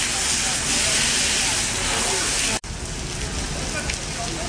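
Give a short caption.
Steady loud hiss of a fire hose's water jet spraying into burning trees and brush.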